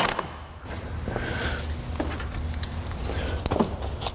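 A few light clicks and knocks of tools and metal parts being handled in a car's engine bay, over a low steady hum.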